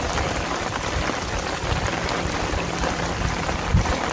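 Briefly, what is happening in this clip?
Steady rain falling on crop leaves and puddled ground, an even hiss of raindrops.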